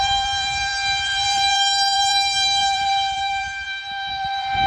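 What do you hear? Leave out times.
Federal Signal 2001-130 single-tone rotating electromechanical outdoor warning siren sounding a steady tone for a tornado warning. It holds one pitch without winding up or down, and swells and fades in loudness as the rotating horn sweeps past.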